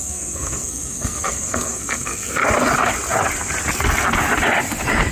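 Mountain bike rolling down a dirt trail, with rough, irregular tyre and frame clatter that grows louder from about two and a half seconds in, over a steady high-pitched hiss.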